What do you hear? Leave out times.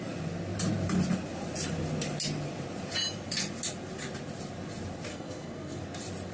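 Scattered metallic clinks and knocks from tools and equipment being handled.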